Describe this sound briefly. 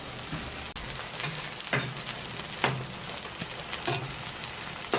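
Green onion pancake frying in oil on a flat griddle: a steady sizzle with scattered sharp crackles and pops.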